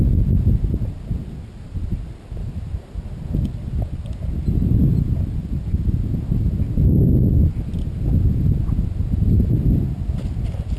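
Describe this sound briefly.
Horse stepping around in sand, its hooves making low thuds that come in several bunches.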